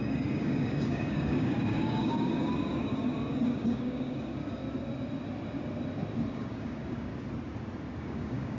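Alstom Citadis 402 tram pulling away from a stop: its traction motors give a rising whine as it speeds up, over a rolling rumble that slowly fades as it leaves. Two sharp knocks about three and a half seconds in.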